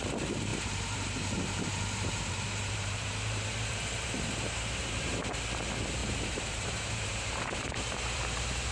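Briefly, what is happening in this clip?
Caterham race car engine idling with a steady low note.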